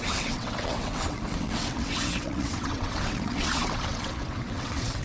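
Steady rush of flowing river water, with brief splashes from a hooked smallmouth bass thrashing at the surface.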